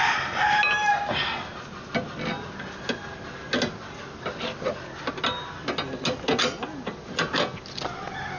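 Wrench clicking and clinking against the nut of a new front stabilizer link as it is fitted and tightened at the strut. There are scattered sharp metal clicks, with a quick run of them near the end.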